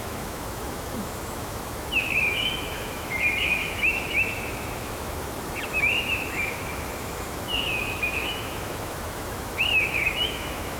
Saarjõe, Estonia, windy evening in the forest
Mistle Thrush, Blackbird, forest, spring